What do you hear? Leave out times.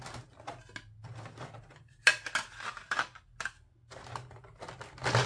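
Hard plastic toy food pieces (play lunch-meat and bread slices) clicking and tapping against each other and against a clear plastic blister tray as they are handled and stacked.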